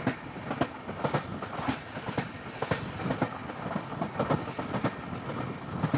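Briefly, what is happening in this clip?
Track sound of a moving LHB passenger coach: its wheels running over the rails, a steady loud rumble with many short sharp clicks and knocks.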